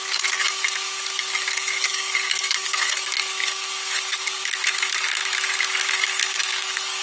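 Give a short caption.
Handling noise from reassembling a stereo amplifier: irregular clicks, knocks and rustling as cables and the circuit board are fitted into the metal chassis on a wooden desk.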